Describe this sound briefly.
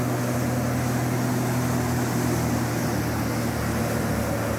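Tractor-driven wheat thresher running steadily while wheat sheaves are fed into it: a continuous, even mechanical drone with a constant low hum.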